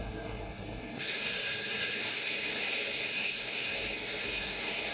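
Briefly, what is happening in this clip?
CNC wood-turning lathe with a vertical router spindle running.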